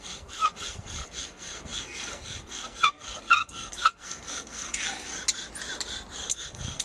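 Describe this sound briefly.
Wooden bow drill working: the bow sawed rapidly back and forth spins the spindle in the hearth-board hole, giving a run of rubbing wood-on-wood strokes with a high squeak. It is the burning-in stage, charring the spindle end and hearth socket.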